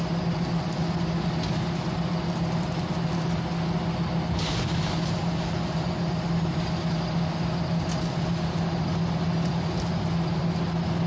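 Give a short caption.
Scania L94UB single-decker bus's diesel engine running, heard from inside the passenger cabin as a steady low hum.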